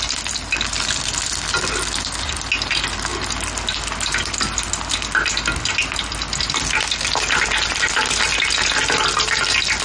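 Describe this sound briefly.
Beer-battered mushrooms deep-frying in hot oil in an iron pan.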